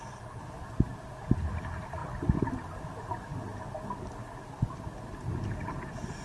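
Underwater sound through a camera housing: scuba divers' exhaled bubbles gurgling in low rumbling surges, with a few sharp knocks, a steady hum and brief hisses at the start and near the end.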